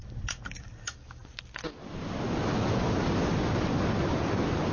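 A ratcheting PVC pipe cutter snaps sharply about five times in the first two seconds as it works through the pipe. From about two seconds in, a steady rushing noise follows from the running pool pump equipment, with water flowing through the plumbing.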